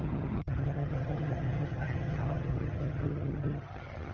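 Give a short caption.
Water taxi's engine droning with wind and water noise under indistinct voices of other passengers.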